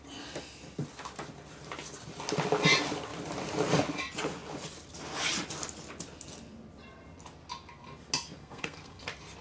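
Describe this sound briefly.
Handling of a life raft's CO2 inflation cylinder and its webbing straps and buckles: scattered metallic clinks and knocks with rustling fabric.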